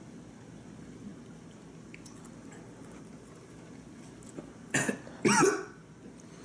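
A young man coughing twice, about half a second apart near the end, the second cough longer and strained, as he chokes on the sour juice of a raw lemon wedge he is eating.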